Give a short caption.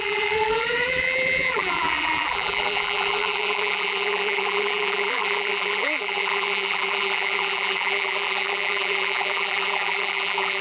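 Traxxas Slayer 4x4 RC truck's small two-stroke nitro engine, heard from on board, idling steadily and revving up and back down several times.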